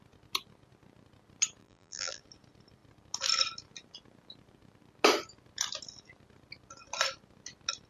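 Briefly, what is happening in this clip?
A metal spoon clinks and scrapes against glass bowls as green lod strands in syrup are eaten and ladled from a large bowl into a small one. Short, irregular clinks are mixed with a few wet slurps from eating.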